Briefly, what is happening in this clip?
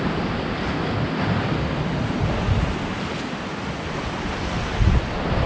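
Sea waves washing on the shore.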